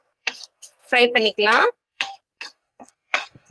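Two brief bits of speech, with a steel spoon clicking a few times against a metal kadai as it stirs.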